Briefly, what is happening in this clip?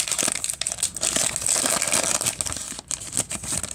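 Panini Mosaic basketball card pack being torn open by hand.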